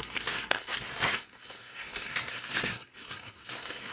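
Plastic packaging crinkling and rustling as a hand rummages through a parcel's plastic mailing bag and cellophane wrapping, in uneven spurts with a few sharp crackles.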